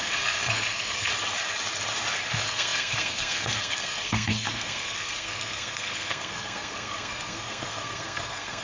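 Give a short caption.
Diced chicken breast, onion and bell peppers sizzling faintly in a non-stick frying pan, with a wooden spoon stirring and now and then tapping and scraping on the pan.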